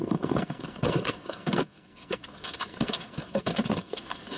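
Irregular knocks and clunks of workshop handling, about half a dozen in all, as the box is lifted off a miniature-railway riding car's metal frame on a wooden bench.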